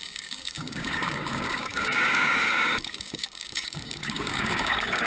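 Scuba diver breathing through a regulator underwater. Hissing inhalations, one in the middle and another near the end, alternate with rougher exhalation noise.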